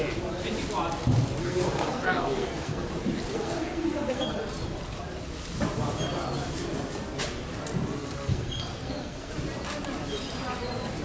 Soundscapes > Urban
The fish market of Venice, il Mercato Di Rialto, in the morning; the walla of people sell / buy fish, general market ambiance, seagulls, plastic bags... Recorded in the morning, winter 2025. AB omni stereo, recorded with 2 x EM272 Micbooster microphones & Tascam FR-AV2